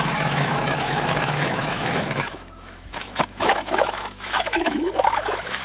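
Hand ice auger's spiral blades grinding steadily through lake ice, stopping abruptly about two and a half seconds in. Then irregular crunching, scraping and sloshing as the auger is worked and lifted in the slushy, water-filled hole.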